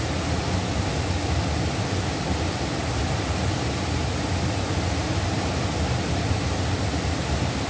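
River water rushing steadily: a constant, even noise, deepest and strongest low down, with no breaks or single sounds standing out.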